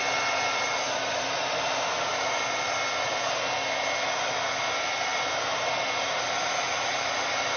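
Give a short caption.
Handheld heat gun blowing steadily, its fan running with a faint motor whine, warming epoxy resin on a tumbler to thin it and get the colours swirling.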